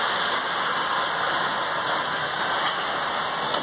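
Caterpillar 773F haul truck's C27 diesel engine running steadily, heard as a dense, even noise outdoors.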